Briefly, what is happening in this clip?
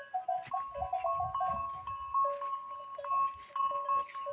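Bells on a grazing camel herd ringing continually as the animals walk, several notes at different pitches jangling over one another.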